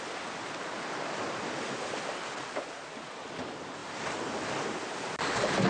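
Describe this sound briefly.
Small waves breaking and washing up a pebble beach, with wind on the microphone.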